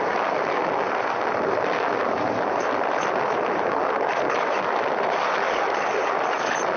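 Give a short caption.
Steady rush of wind and engine noise from a motorcycle riding at speed, heard from a camera on the bike or rider.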